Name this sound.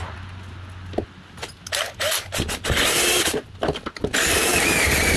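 angle grinder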